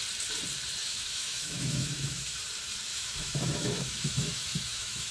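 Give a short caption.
Breaded pike pieces sizzling in hot butter in a frying pan, a steady hiss.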